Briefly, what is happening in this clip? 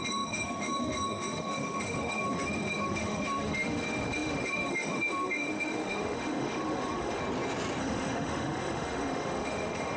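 Diesel locomotive running as it moves off along the track: a dense engine rumble with a steady high whine.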